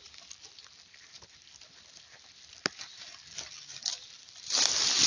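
Bundle of freshly cut fodder grass rustling against the phone as it is carried, with faint scrapes and ticks, then a loud rustle lasting about a second near the end.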